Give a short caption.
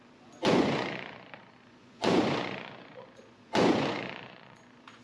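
Glock 20 pistol firing 10mm Auto rounds in slow, steady succession.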